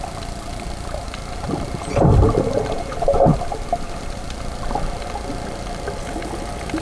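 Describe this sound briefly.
Muffled underwater rumble and hiss picked up by a submerged camera.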